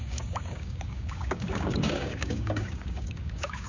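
Lake water sloshing and lapping around people standing waist-deep, over a steady low rumble, with scattered light clicks.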